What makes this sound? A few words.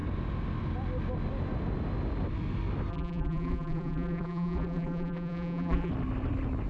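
vehicle engine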